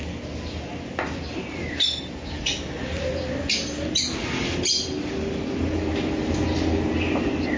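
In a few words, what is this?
hand tools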